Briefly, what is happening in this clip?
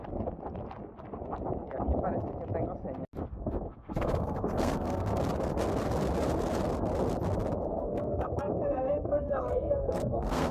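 Strong hurricane wind buffeting the phone's microphone.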